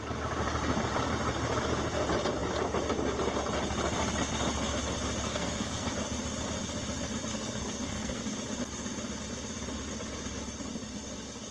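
Miniature 6-inch scale steam traction engines running past at close range, their steam hissing over the mechanical clatter of the engines and wheels. The sound is loudest a second or two in and slowly fades as they move away.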